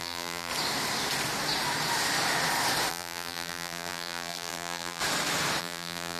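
Outdoor street ambience: a steady hum of distant traffic, with a few faint ticks of footsteps on pavement.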